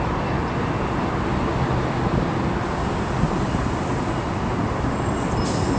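Steady outdoor rumble and hiss, with a brief high squeal about five seconds in.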